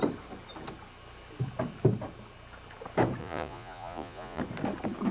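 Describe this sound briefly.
Irregular knocks and thuds against an aluminium jon boat as it is poled and pushed through a tangle of logs.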